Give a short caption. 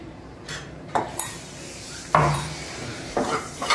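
Metal spoon stirring a dry spice-and-ground-coconut masala in an aluminium kadai.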